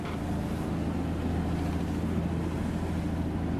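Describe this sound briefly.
Mercedes-Benz OM321 5.1-litre six-cylinder marine diesel running just after its first start of the season.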